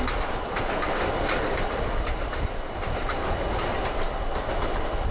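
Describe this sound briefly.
R32 subway car running on an elevated steel structure: a steady rumble of wheels on rail.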